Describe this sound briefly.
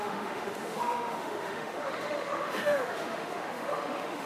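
A dog whining a few short times over steady, indistinct crowd chatter filling a large hall.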